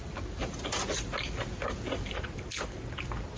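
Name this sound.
chewing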